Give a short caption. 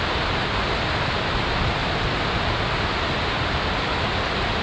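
Steady rush of water pouring over a dam spillway.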